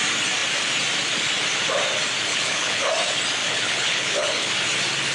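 A huge flock of birds calling together, a dense steady high-pitched chatter like a hiss, with three short, lower sounds rising out of it in the middle.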